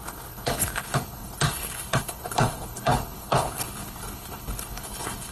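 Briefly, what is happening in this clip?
Black plastic slotted spatula tapping and scraping against a nonstick skillet while stirring omelette eggs.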